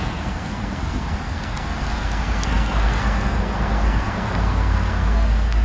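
Road traffic going by on a wide city street: a steady hum of cars, with a low rumble that grows louder in the second half.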